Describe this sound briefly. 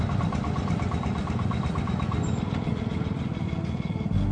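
A two-wheel hand tractor's single-cylinder diesel engine runs steadily with a fast, even beat while it pulls a loaded trailer.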